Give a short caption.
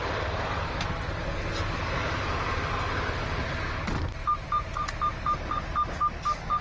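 Freightliner semi truck's diesel engine idling, heard from the cab.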